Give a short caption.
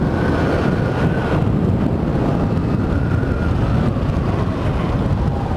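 Yamaha Factor 150 motorcycle on the move, its single-cylinder engine running under steady wind rush on the camera's microphone.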